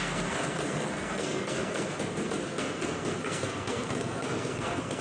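Trials motorcycle engine running in a reverberant hall, with a steady clatter and frequent sharp knocks.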